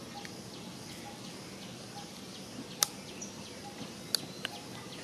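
Steady outdoor background noise with faint, short bird chirps scattered through it, and two sharp clicks about three and four and a half seconds in.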